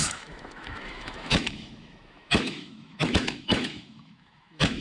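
A volley of shotgun blasts from several hunters firing at once: about six sharp reports spread unevenly over four seconds, two of them almost on top of each other past the middle.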